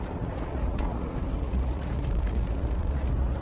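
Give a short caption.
Horse's hooves clip-clopping on asphalt as it is led at a walk, as scattered faint knocks over a steady low rumble.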